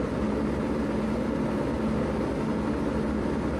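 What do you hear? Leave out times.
2000 Bard 3-ton wall-mounted heat pump running steadily in cooling mode: the rush of the condenser fan's air over a steady low hum from the compressor.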